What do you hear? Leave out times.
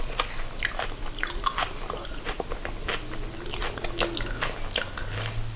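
Chewing and biting of someone eating dolmas (stuffed grape leaves) and salad, with crisp crunches and irregular clicks throughout.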